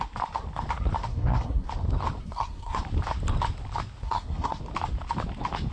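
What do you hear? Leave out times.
Hooves of two Welsh Section D mares clip-clopping on a tarmac lane, in a quick, even rhythm of sharp strikes.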